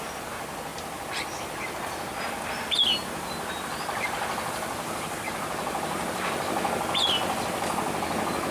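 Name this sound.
bulbul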